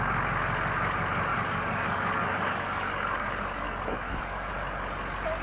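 Ford F-250 Super Duty diesel engine idling steadily.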